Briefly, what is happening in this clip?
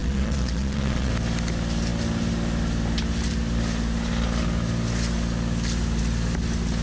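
Engine of a motorised outrigger boat (bangka) running steadily under way, over a steady hiss of water and wind.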